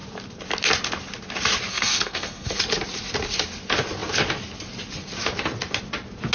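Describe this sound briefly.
Trading cards and their plastic holders and packaging being handled: irregular rustles, crinkles and sharp clicks.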